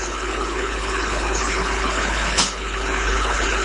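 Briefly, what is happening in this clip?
Machine tool running with a steady whirring hum.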